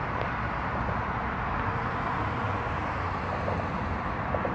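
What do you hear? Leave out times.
Steady roadside vehicle noise, a low rumble with a hiss over it, from engines and traffic around a police stop.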